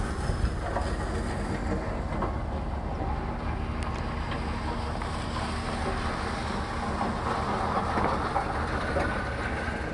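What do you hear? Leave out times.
Wind buffeting the microphone: a steady rush of noise with a heavy low rumble.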